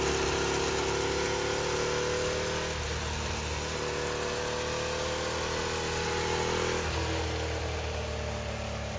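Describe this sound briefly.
Ducati 749R's V-twin through a Termignoni full exhaust, running steadily.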